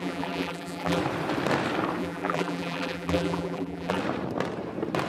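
Aerial fireworks going off: sharp bangs, roughly one or two a second, over a continuous crackle.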